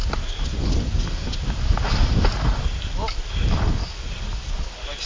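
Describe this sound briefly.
Wind buffeting the microphone with a steady low rumble, over the crunch and thud of boots plunging through deep snow on a steep climb.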